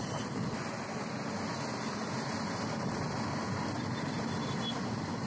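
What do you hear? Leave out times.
Steady road and wind noise heard from inside a moving car cab.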